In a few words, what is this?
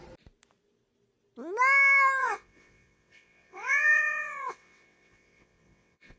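cat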